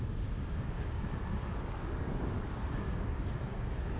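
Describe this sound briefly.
Wind buffeting the microphone while riding an e-bike, heard as a steady low rumble mixed with road noise.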